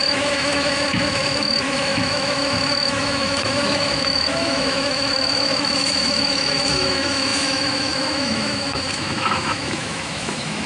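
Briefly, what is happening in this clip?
Insects buzzing in flowering vegetation: a faint, steady low buzz.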